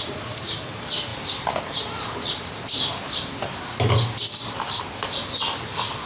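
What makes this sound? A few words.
animal chirps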